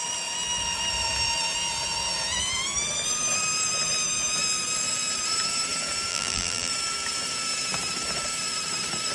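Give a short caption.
Stock brushed electric drive motor of a kids' ride-on Audi R8 GT Spyder converted to radio control, whining as the car drives.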